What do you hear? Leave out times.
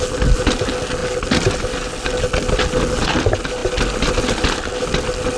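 Mountain bike riding over rocky singletrack: tyres rolling on dirt and rock with frequent clicks, knocks and rattles from the bike, over a steady faint hum.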